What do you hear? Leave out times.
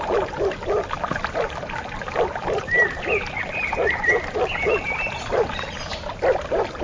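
Rural nature ambience: a steady trickle of running water with birds chirping and frogs croaking in quick repeated pulses.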